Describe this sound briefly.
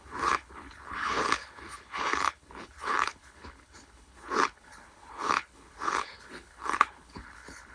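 A mouthful of scented cornstarch being chewed.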